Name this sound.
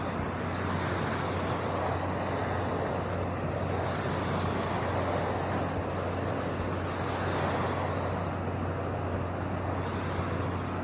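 background noise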